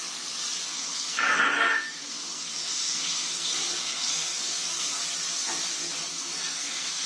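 Chopped tomatoes sizzling in hot oil and fried onions in an aluminium kadai, a steady hiss, with a louder burst about one and a half seconds in as the food is stirred with a spatula.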